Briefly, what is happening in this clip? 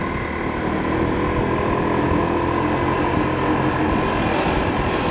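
Honda PCX scooter's single-cylinder four-stroke engine running at a steady drone while riding, heard with road and wind noise from a helmet-mounted microphone.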